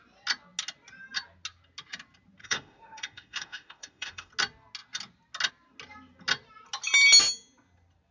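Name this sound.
wrench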